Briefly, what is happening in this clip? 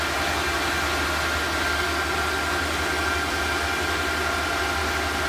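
Small induction heater and its cooling fans running steadily while heating a graphite crucible of bronze: a constant whir with a steady high tone and a low hum underneath.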